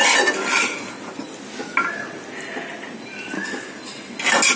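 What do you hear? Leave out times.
A metal spoon scrapes cooked carrot halwa out of a metal pan into a glass bowl, knocking against the pan and the bowl.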